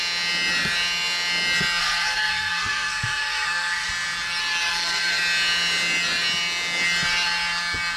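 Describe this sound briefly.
Handheld electric blower running, pushing wet acrylic paint outward across the disc.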